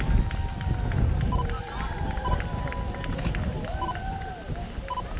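Outdoor race-course ambience: distant, indistinct voices over a low wind rumble on the microphone, with a few short high beeps about once a second.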